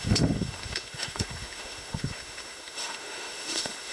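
A body-grip (Conibear-style) beaver trap being set by hand and foot: a low thump, then several sharp metal clicks as the springs are held down and the trigger dog is latched against the pan, set to a hair trigger.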